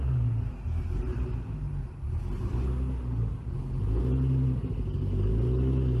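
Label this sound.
car engine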